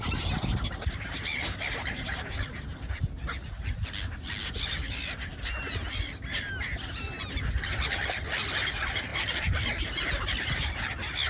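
A flock of gulls calling, many squawking calls overlapping without pause, with a few clear single call notes standing out about halfway through.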